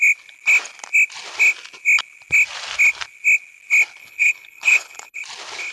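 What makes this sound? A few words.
animal call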